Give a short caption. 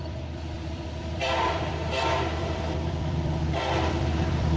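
Approaching diesel freight train sounding its air horn in short blasts, mostly in pairs, about seven in all. Underneath.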